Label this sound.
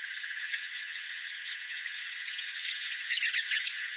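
songbirds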